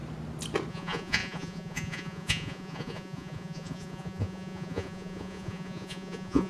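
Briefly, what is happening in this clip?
A person chewing and crunching crisp bacon close to the microphone.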